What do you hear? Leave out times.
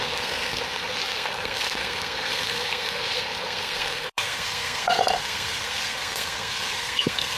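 Pork, beef and onions frying and sizzling steadily in a cast-iron Petromax Dutch oven set in campfire embers, with a few sharp clicks.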